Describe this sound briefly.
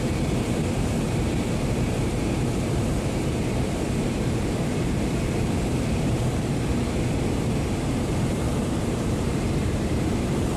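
Light aircraft's piston engine and propeller running steadily, heard from inside the cockpit on the approach to land, with airflow noise over the cabin.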